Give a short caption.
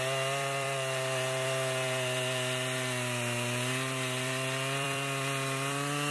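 Husqvarna 3120 XP chainsaw's two-stroke engine running at full throttle as the chain cuts through a large oak log.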